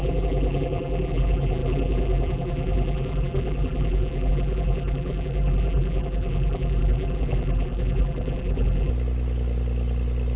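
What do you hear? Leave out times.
Pickup truck's engine idling steadily, heard at the exhaust tailpipe.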